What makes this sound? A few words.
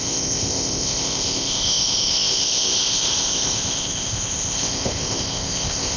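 steam locomotive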